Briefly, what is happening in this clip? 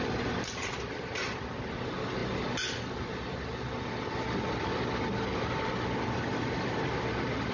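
Steady machine hum, such as a shop fan or compressor running.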